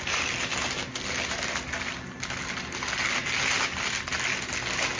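Paper wrapper of a sterile glove pack being handled and unfolded, with continuous crinkling and rustling.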